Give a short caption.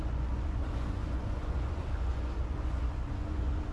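Motorboat engine running steadily, heard from aboard: a low drone with a steady hum over the rush of water and wind.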